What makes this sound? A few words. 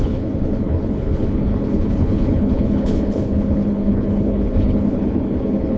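bus engine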